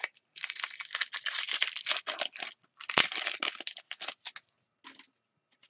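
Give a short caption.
Trading card pack wrapper being torn open and crinkled by hand.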